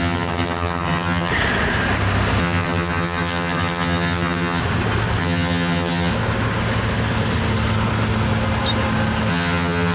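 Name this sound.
locomotive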